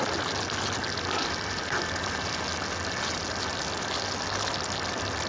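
Shrimp and coconut-milk curry sizzling steadily in a nonstick frying pan, with a few light clicks of a spatula against the pan in the first two seconds as it is stirred.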